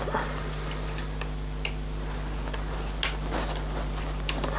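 A few faint, sharp clicks from hands handling the plastic chassis, front wing and small screws of an Xray X1 RC Formula One car, the loudest about two and a half seconds in, over a steady low hum.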